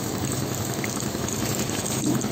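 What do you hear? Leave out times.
Tomato broth boiling in a pan, a faint steady bubbling.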